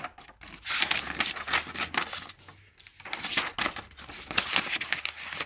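Sheets of printer paper rustling as pages are flipped over by hand, several rustles in a row.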